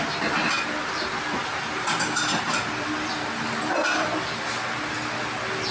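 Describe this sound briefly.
Pots, dishes and utensils being handled and set down at a kitchen stove and counter: irregular clanks and knocks, some in quick clusters, over a faint steady hum.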